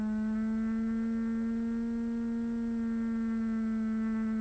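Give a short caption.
Bixler model plane's electric brushless motor and pusher propeller running as a steady whining hum, its pitch slowly rising and falling with throttle.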